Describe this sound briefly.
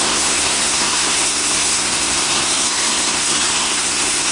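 Engine-driven sawmill machinery running steadily, with a dense hiss over the motor.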